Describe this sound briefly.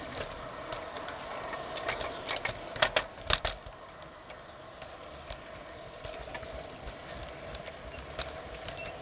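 G-scale garden-railway train running on its track: a steady motor-and-gear hum, with irregular clicks of the wheels over rail joints and points.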